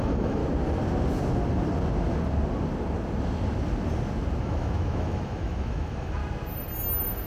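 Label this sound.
train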